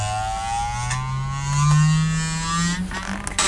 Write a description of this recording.
recorded on night ferry travemuende - trelleborg, july 19 to 20, 2008.